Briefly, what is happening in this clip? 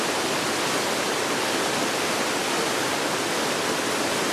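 River water rushing steadily, an even, unbroken noise.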